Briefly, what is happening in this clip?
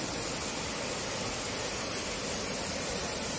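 Lyastovichi vir waterfall plunging into its pool: a steady, even rush of falling water.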